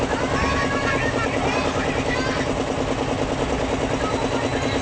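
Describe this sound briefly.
A small engine running steadily in the background, with an even, rapid throb.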